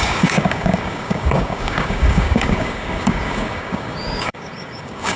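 A few sharp, separate clicks and knocks, roughly one every half second to second, over a soft outdoor hush. Near the end come several short, high, rising bird chirps.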